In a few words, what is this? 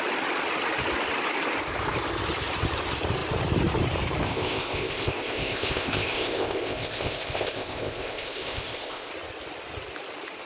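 river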